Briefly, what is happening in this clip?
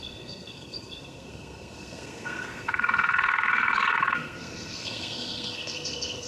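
Woodland birdsong with scattered chirps and warbles. Three loud calls stand out.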